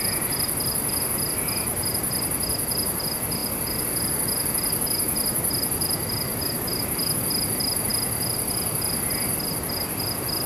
Los Silos, Santa Cruz de Tenerife, España - MIDNIGHT IN TIERRA DEL TRIGO
Opening the WLD2014 in a wonderful place Tierra del Trigo, north of the island of Tenerife, In the pines and in the village.